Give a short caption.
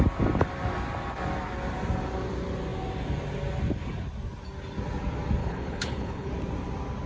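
Steady low rumble of a crane at work hoisting a lattice tower-crane mast section, with wind buffeting the microphone and faint voices in the background.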